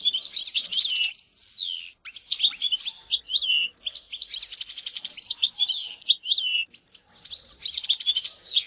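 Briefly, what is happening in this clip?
European goldfinch singing: long runs of rapid twittering, fast repeated notes and trills, broken by a few short pauses.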